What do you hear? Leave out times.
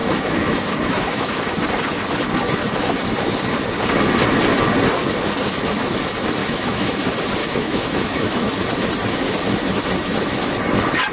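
Compressed-air gravity-feed spray gun with a 1.5 mm nozzle spraying epoxy primer, a steady hiss of air and atomised primer with a few brief dips.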